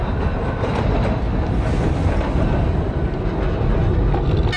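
Blackpool's illuminated 'Western Train' tram, built as a steam locomotive pulling a carriage, running past on the street tramway with a steady rumble of wheels on rail. A short sharp click comes about four and a half seconds in.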